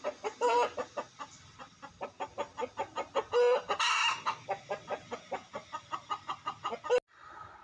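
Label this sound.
chicken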